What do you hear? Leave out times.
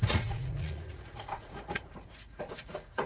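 Scattered light knocks and clicks of work on a car body.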